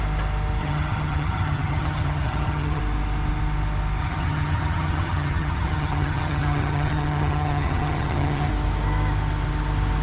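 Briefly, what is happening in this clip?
Large pumpkin-harvesting machine running steadily as it moves forward: a constant low engine drone with a few faint steady humming tones above it.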